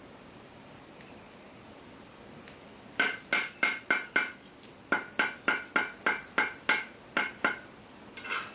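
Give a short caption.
A metal masonry tool tapping on brick.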